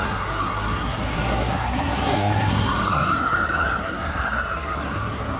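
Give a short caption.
Emergency vehicle siren in a slow wail.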